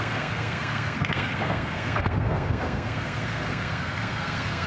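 Military truck engines running with a steady low rumble, wind buffeting the microphone, and a couple of sharp cracks, about a second in and again just after two seconds.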